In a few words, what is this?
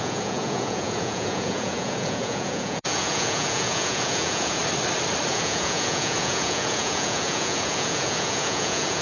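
rushing noise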